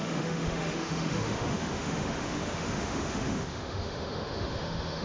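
Whitewater rapids rushing loudly around a kayak as it runs them; the sound shifts abruptly about two-thirds of the way through.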